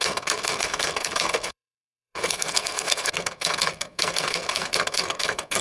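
Manual typewriter keystrokes clacking in three quick runs with two short pauses between them, ending with a brief ring of the carriage-return bell.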